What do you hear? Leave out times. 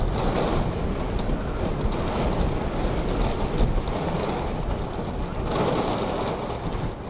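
Wintry wind blowing, with a grainy texture.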